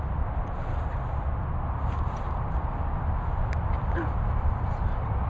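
Steady rumbling noise of wind and handling on a handheld microphone, with a few faint ticks.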